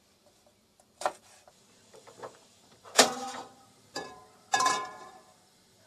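A frying pan knocking and clanking on a gas stove's burner grate: a few knocks, the two loudest ringing on briefly, about halfway through and again a second and a half later.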